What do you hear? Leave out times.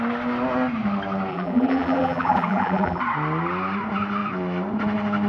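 Toyota Verossa's 1G-FE two-litre straight-six engine revving up and down over and over as the car drifts, with tyres squealing and skidding on the asphalt.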